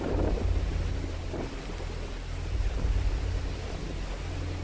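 Storm wind gusting over a phone's microphone, with the rush of heavy sea and spray breaking against a cruise ship's hull.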